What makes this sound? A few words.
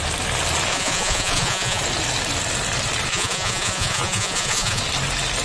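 frying food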